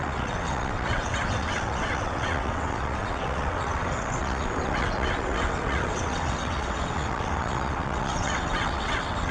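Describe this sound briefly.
Backyard birds calling.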